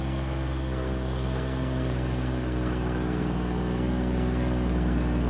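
John Deere Gator utility vehicle's engine running at a steady low speed as it drives slowly along a dirt trail, growing slightly louder near the end as it approaches.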